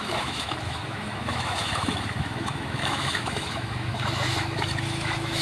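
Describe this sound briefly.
Water splashing and sloshing as a person wades through shallow floodwater carrying a wet cast net, with wind rumbling on the microphone.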